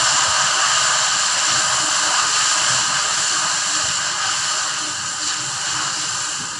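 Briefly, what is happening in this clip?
Finely crushed tomatoes sizzling in hot oil in a pan, the sizzle slowly dying down.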